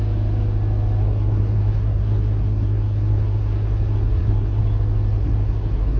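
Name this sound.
traffic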